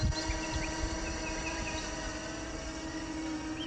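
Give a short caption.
Steady, high buzzing hum of a DJI Air 2S quadcopter's propellers in flight, over a low rumble, with a few short high chirps.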